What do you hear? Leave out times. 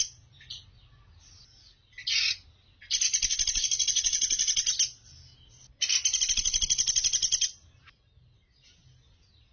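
Sunda pygmy woodpecker (pelatuk beras) calling.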